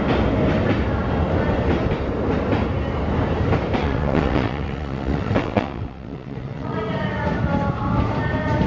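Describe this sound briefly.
Keikyu 1000 series electric train pulling out of a station, its traction motors whining and rising in pitch as it accelerates, with wheels clattering over rail joints as it gathers speed.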